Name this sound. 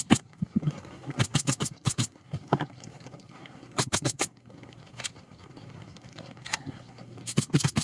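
hammer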